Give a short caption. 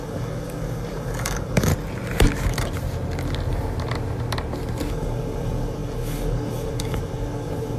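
Handling noise from a smartphone being gripped and moved about by hand.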